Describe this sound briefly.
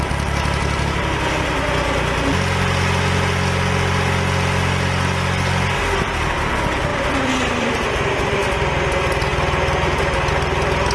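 Oliver OC46 crawler loader's carbureted engine running after a carburetor cleaning and new bowl gasket. Its speed changes several times, rising and falling in smooth glides before settling again.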